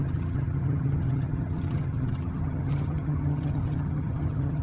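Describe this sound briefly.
Car driving, heard from inside its cabin: a steady low engine hum under road and tyre noise.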